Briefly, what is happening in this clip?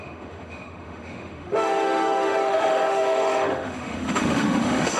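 EMD GP38-2 and GP40-2 diesel locomotives passing at close range.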